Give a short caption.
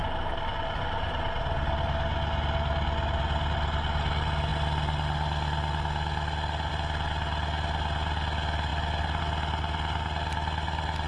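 Scania truck's diesel engine running steadily at cruising speed, mixed with rushing wind and road noise on a camera mounted outside the cab.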